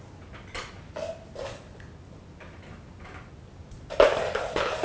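A few light clicks and taps, then a louder scuffling clatter about four seconds in, from a small dog moving on a tiled floor.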